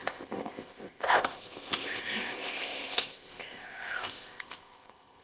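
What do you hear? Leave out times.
A square of origami paper being folded and creased by hand.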